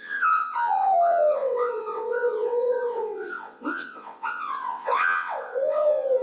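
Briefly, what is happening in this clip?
German Shepherd-type dog howling in reply to other dog sounds: two long howls with a wavering pitch, each starting high and sliding down.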